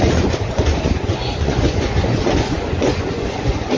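Passenger train coach rolling out of a station, heard from an open doorway aboard: a steady low rumble with irregular wheel clacks over the track.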